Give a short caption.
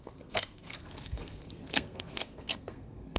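Slime being squished, folded and kneaded by hand in a glass bowl: an irregular run of wet clicks, pops and squelches.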